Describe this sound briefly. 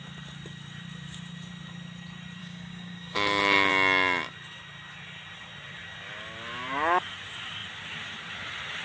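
Cattle mooing.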